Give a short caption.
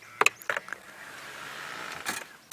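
Close handling clicks and knocks of camera gear, with a short whirr from a lens's zoom motor as the shot zooms out.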